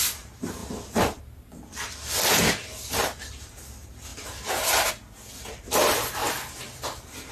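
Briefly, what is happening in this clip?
Cloth handling.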